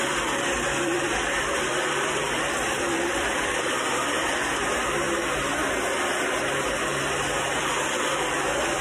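Dyson upright ball vacuum cleaner running steadily, a continuous motor whir with rushing suction as it is pushed back and forth over carpet.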